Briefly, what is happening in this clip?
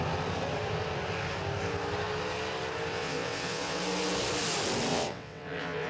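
Two gasser drag cars launching side by side and accelerating hard down the drag strip, their engines loud at full throttle and slowly climbing in pitch.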